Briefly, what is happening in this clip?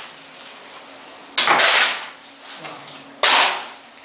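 Steel shovels scooping wet plaster mortar and tipping it into a wall-rendering machine's hopper.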